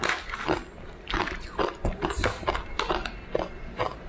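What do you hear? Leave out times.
Biting and crunching through pieces of colored ice.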